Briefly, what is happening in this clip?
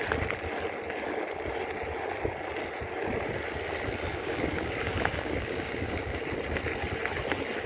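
Wind buffeting the camera microphone and a mountain bike's tyres rolling over a gravel road at speed on a descent, with scattered clicks and rattles from the bike.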